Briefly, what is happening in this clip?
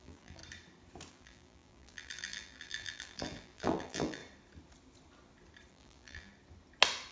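Kitten pouncing and scrambling on a hardwood floor after a toy on a string.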